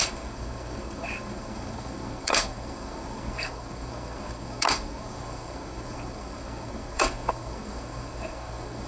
Sound effects > Objects / House appliances
OBJFash-Blue Snowball Microphone, MCU Sunglasses, Pick Up, Set Down Nicholas Judy TDC
Sunglasses being picked up and set down.